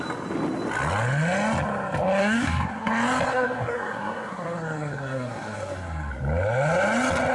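A car engine revving hard several times, its pitch climbing and dropping back, with a few quick blips and one long, slow fall in revs.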